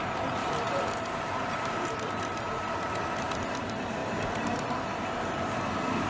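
OO gauge model locomotive running on the layout: a steady mechanical whine with light clicking.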